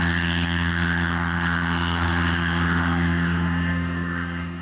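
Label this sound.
aircraft engine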